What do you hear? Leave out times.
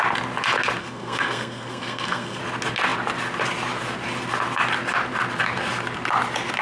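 Origami paper crinkling and crackling under the fingers as a folded paper boat is pulled open and shaped.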